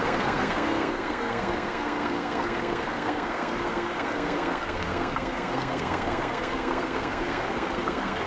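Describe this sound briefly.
Steady rushing and splashing of a small waterfall spilling into a rocky pool.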